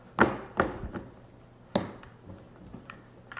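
Plastic filter housing being handled and twisted onto its cap by hand: a few sharp plastic knocks and clicks, three of them stronger, in the first half, with lighter ticks after.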